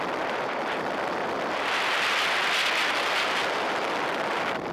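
Wind rushing over the microphone of a camera mounted on the wing of a radio-controlled Duo Discus glider in flight. The rush swells louder and brighter about two seconds in, then falls back near five seconds.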